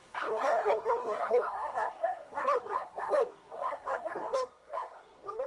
sound of water streams, Dogs barking
Zoom H4n +Rode NT4